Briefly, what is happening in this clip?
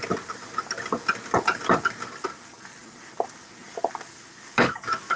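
Apple pie filling sizzling in a hot skillet while a utensil stirs it, scraping and clicking against the pan.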